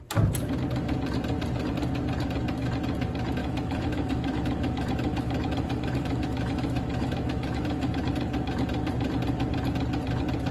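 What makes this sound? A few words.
metal lathe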